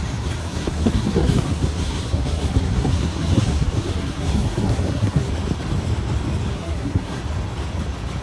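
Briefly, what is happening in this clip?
Freight train of tank cars and covered hopper cars rolling past, a steady rumble and clatter of steel wheels on the rails.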